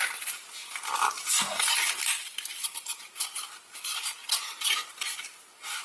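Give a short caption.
Foam board pieces being pressed and slotted together by hand, giving an irregular run of short scratches, creaks and clicks.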